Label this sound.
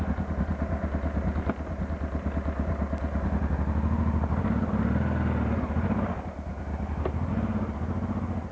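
motorcycle engine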